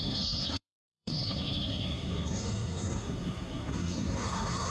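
Outdoor ambience with small birds chirping and trilling, the sound dropping out completely for about half a second about a second in. Near the end a steady, slightly wavering high whine begins, from the camera's zoom motor as it zooms in.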